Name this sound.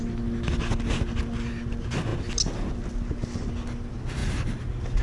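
camera handling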